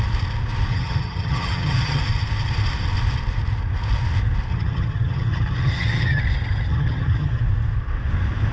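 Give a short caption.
Strong wind buffeting the camera microphone: a steady, heavy rumble with a hiss over it, with wading through shallow water.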